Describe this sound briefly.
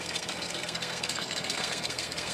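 Tractor engine running steadily, driving a PTO-powered cone screw log splitter as the screw bores into a log, with a few short sharp cracks as the wood gives way.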